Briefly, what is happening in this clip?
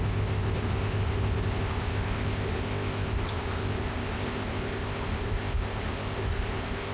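Electric fan running steadily: a constant low hum under an even rush of air.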